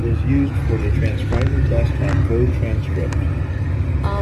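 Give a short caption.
Playback of a transcription-test recording.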